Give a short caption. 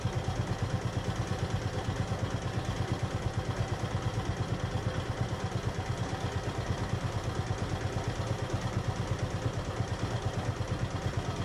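A boat's engine running steadily, with a strong low hum and a fast, even throb.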